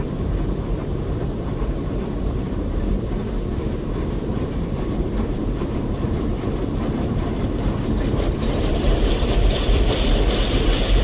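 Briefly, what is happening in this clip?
Tammermatic T700 automatic car wash at work, heard from inside the car.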